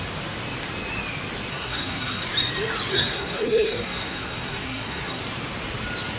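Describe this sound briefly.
Birds calling and chirping over the steady hiss of light rain.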